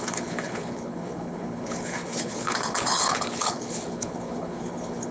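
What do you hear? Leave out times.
Light clicks and taps from small craft tools and cardstock being handled on a tabletop.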